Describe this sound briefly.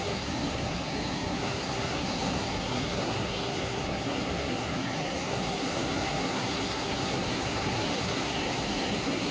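Fast floodwater rushing over rocks and a low wall, a steady noise of churning water.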